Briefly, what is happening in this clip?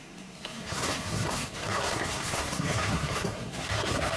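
Hands squeezing and mixing a wet dough of softened butter, sugar and eggs in a wooden bowl: steady, irregular squishing and scraping.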